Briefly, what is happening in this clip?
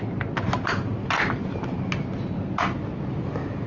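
WE SCAR-L gas blowback airsoft rifle being handled, its metal parts giving a series of sharp clicks and clacks.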